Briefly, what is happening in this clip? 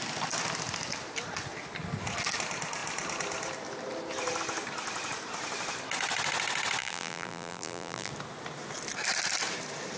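Airsoft electric guns (AEGs) firing full-auto bursts of rapid BB shots: fainter bursts early on.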